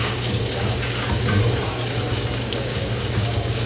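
Sausages sizzling in a frying pan on the stove: a steady hiss, with a low steady hum beneath.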